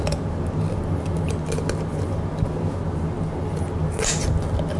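Poultry shears cutting along a raw chicken's backbone: faint clicks of the blades, and one loud, sharp snap a little over four seconds in as the shears bite through bone.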